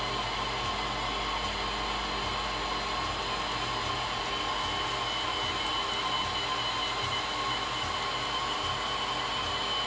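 5-axis CNC machining center running: the spindle and axis drives give a steady whir with a held high whine as the tilted head moves the cutter along a curved groove in a metal block.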